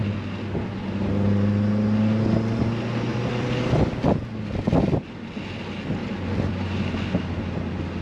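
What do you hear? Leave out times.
The G23 VTEC-swapped Honda Civic's engine heard from inside the cabin while driving.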